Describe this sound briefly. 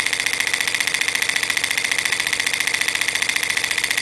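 Film projector running: a steady, rapid mechanical rattle that does not change.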